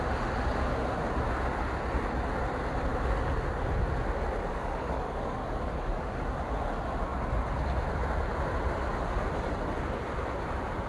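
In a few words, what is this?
road traffic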